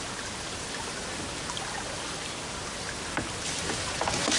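Fishing gear being handled in a small boat: a single click a little past three seconds in, then a quick run of sharp knocks and clatter near the end, two of them the loudest.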